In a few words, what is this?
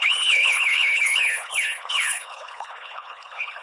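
thrush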